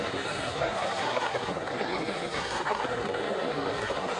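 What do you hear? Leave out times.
Boat motor running steadily under rushing water noise.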